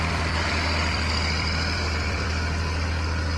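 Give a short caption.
International Harvester 5088 tractor's DT-466 six-cylinder turbo diesel running steadily under load while pulling a five-bottom moldboard plow.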